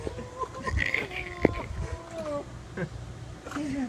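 A person's drawn-out, wavering moans and whimpers, a reaction to the shock of cold pool water. There is one short sharp click about one and a half seconds in.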